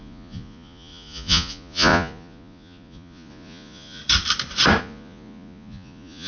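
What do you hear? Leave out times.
A large kitchen knife slicing through lotus root onto a wooden cutting board.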